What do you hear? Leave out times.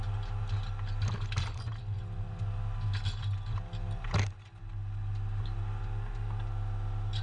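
New Holland mini excavator running steadily under load, its diesel engine hum and a steady hydraulic whine continuous while the bucket digs soil and tips it into a trailer. Scattered short knocks and scrapes come from the bucket working the ground.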